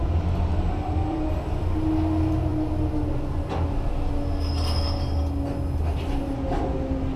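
Machinery of a Liebherr LHM 550 mobile harbour crane heard from the operator's cab as the crane slews: a steady low hum with a whine that drifts slightly in pitch, and a brief high squeal about five seconds in.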